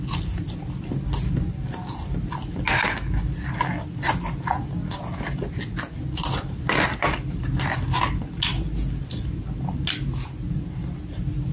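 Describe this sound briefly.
A man biting and chewing food, bread among it, with irregular small crunches and clicks over a low steady room hum.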